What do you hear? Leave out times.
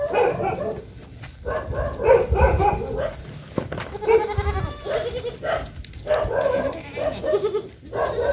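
Osmanabadi goats and kids bleating over and over, about seven quavering calls in quick succession.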